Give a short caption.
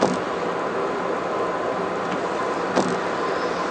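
Car driving at expressway speed, heard from inside.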